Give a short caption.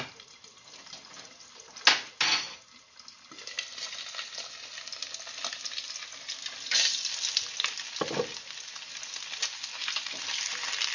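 Kitchen cooking sounds: metal spoons, a ladle and plates clinking and knocking against a steel soup pot as small octopus goes into the broth.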